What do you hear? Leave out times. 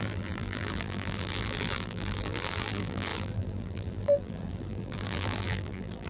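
Plastic bags of salad crinkling and rustling as they are handled and lifted from a produce crate, in several spells, over a steady low hum.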